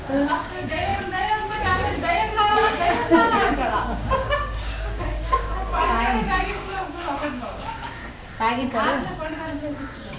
janata plot, Hampi, street life
India, Karnataka, Hampi
Karnataka, India